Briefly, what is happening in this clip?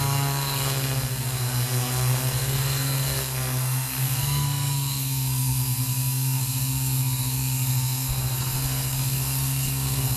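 Quadcopter's electric motors and propellers droning steadily, heard from a camera on the drone itself, the pitch wavering as the motors speed up and slow down to hold the flight.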